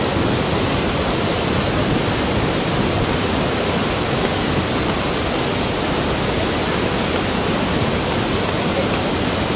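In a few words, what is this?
waterfall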